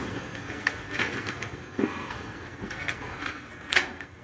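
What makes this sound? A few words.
handling clicks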